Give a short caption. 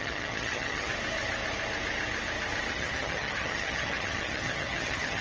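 Band sawmill running steadily, a constant machine drone and whir with no break.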